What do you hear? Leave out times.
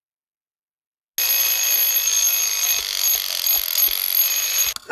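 A clock ticking faintly and steadily.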